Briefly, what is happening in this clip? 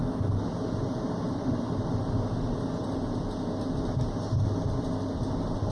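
A few scattered clicks of computer keys over a faint, steady room hum.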